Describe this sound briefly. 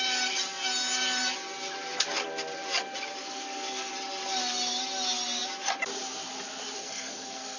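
Power tools working a hardwood slab: an electric hand planer shaving the surface.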